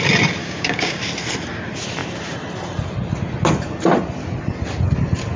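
Knocks and clatter of containers being handled on a street snack cart, with two loud knocks a little past the middle and another near the end.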